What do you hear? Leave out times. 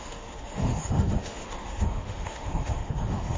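Wind noise buffeting the microphone, with tyre and handling rumble, while riding a Stingray bicycle along a paved street.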